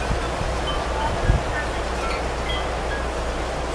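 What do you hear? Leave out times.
Wind chimes tinkling now and then, short clear tones at scattered pitches, over a steady breeze.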